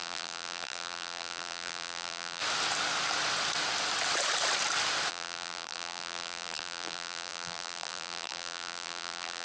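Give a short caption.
Steady rain on the boat and lake, with scattered sharp ticks of raindrops hitting the camera, and several short surges of splashing noise.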